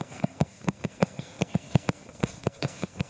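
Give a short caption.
Whiteboard duster scrubbing a whiteboard in quick back-and-forth strokes.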